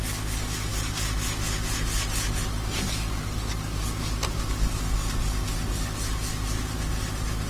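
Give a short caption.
Blending brush rubbed in quick repeated strokes over cardstock and sticky-note masks to blend ink, giving a scratchy bristle-on-paper rubbing over a steady low hum.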